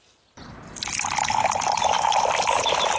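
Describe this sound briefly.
Water poured from a small cup into a tin can holding cement powder.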